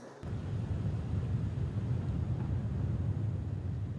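Steady low rumble with a light hiss of outdoor ambient noise, cutting in abruptly about half a second in.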